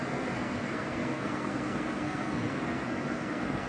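Hydraulic CNC press brake standing powered up with its hydraulic pump running: a steady mechanical hum holding a few low tones, with no pressing stroke.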